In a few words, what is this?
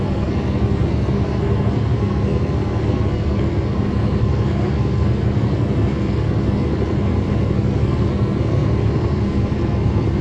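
bus engine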